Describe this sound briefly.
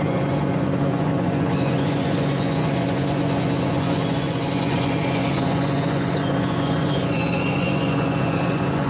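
Fishing boat's machinery running steadily, a constant low hum, with a faint higher whine that shifts in pitch.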